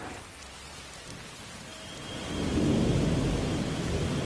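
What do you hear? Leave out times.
Heavy rain falling steadily.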